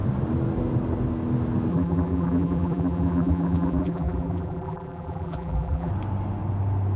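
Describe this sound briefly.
2021 BMW X3 M40i's 3.0-litre twin-scroll turbocharged straight-six with stock exhaust, heard from inside the cabin during a launch from a standstill.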